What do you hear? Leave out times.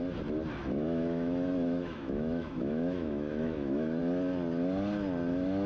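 Beta enduro dirt bike engine on the trail.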